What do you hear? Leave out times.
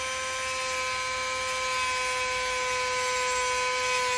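Dremel rotary tool running steadily at high speed with a high whine, its cutting wheel sawing through a metal rod of a wire plant stand.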